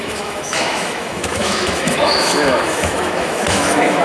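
Voices of several people murmuring in a large, echoing hall, with one sharp slap or thud about three and a half seconds in.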